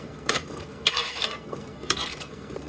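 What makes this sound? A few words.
spoon and pot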